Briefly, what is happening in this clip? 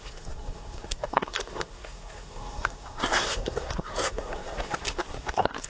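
Close-miked eating of a whipped-cream cupcake: wet mouth smacks and chewing clicks.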